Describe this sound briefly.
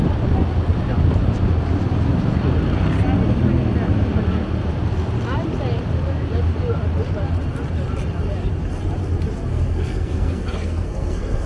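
City street ambience: a steady low traffic rumble with scattered murmured voices of passersby.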